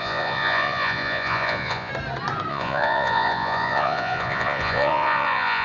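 A group of people shouting and cheering, several voices overlapping in long, drawn-out calls that rise and fall in pitch, loudest about five seconds in.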